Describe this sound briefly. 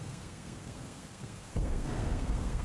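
Steady rain falling, with thunder.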